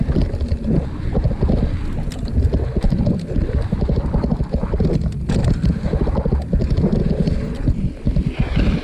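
Mountain bike rolling fast down a dirt trail: a dense, irregular clatter of knocks and rattles as the tyres and bike hit the bumps.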